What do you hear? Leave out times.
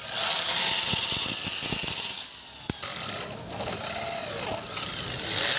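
Corded electric drill running under load, its bit boring into the steel shoe of a dump truck's drum brake at a lining rivet hole.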